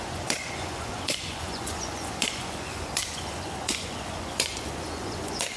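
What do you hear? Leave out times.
Gossman 9-inch Tusker chopper knife striking into the base of a small tree trunk.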